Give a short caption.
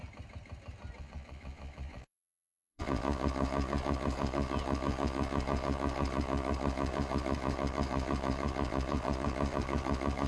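An engine running at a steady, even beat, heard in four separate takes cut together; the last take is louder.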